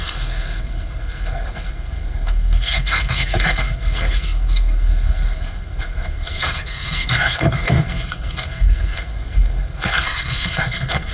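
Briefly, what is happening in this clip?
Paper pages of a photo book being turned and smoothed by hand: soft rustling and rubbing of paper.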